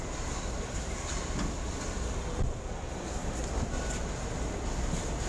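Steady low rumble of an idling car engine and car-park background noise, with a single brief thump a little under two and a half seconds in.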